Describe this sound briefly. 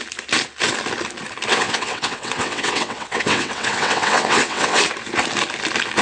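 Wrapping paper crinkling and tearing as a gift-wrapped box is opened by hand.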